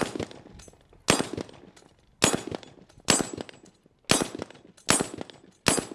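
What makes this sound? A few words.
rifle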